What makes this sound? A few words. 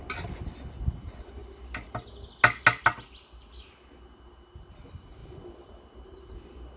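ratchet wrench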